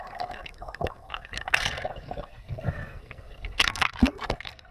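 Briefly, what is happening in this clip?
Air bubbles bubbling and gurgling underwater around a diver, heard through the camera housing, in dense irregular surges with sharp clicks and knocks.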